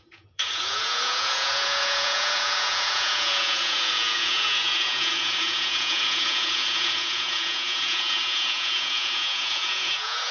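Electric angle grinder with a cutting disc starting up about half a second in and cutting through an iron rod, a loud steady grinding with sparks flying. Near the end the motor speed dips and spins back up.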